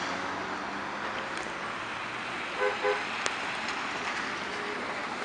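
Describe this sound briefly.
Road traffic on wet, slushy pavement.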